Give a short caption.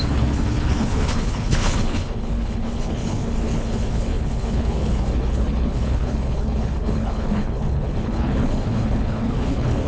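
Interior of a Seoul city bus on the move, heard from the rear seat: a steady low drivetrain rumble with a whine that rises and falls as the bus speeds up and slows down, and a couple of short hisses.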